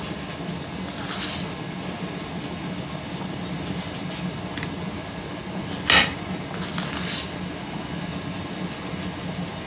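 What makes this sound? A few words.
spice shaker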